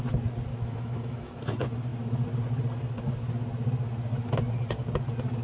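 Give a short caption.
Scissors cutting packing tape on a cardboard box, with the cardboard flaps being handled: scattered sharp clicks and snips.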